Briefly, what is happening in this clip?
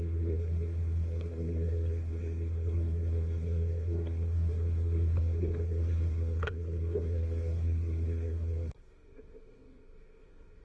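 Boat engine running at low speed.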